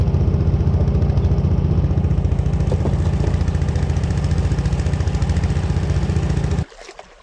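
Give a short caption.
Small engine driving a trommel's dredge pump, running steadily.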